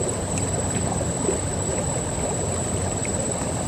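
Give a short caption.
Shallow river running over gravel and stones: a steady rush and babble of flowing water. A thin, steady, high-pitched insect note sounds above it throughout.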